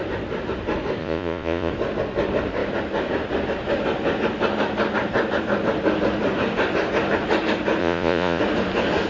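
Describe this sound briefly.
USATC S160 2-8-0 steam locomotive working a train, its exhaust beats growing louder as it approaches.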